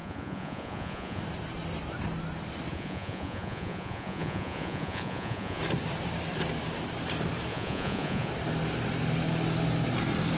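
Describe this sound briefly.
Engines of a large boat passing through the inlet.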